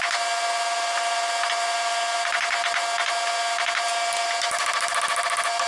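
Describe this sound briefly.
Claw hammer tapping a .50-calibre lead ball down into a hole in a wooden crankbait body, seating it almost flush. It is heard as short groups of sharp taps.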